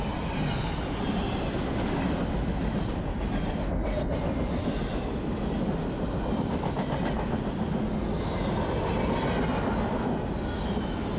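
Double-stack intermodal well cars loaded with containers rolling past at speed, a steady loud noise of steel wheels running on the rails.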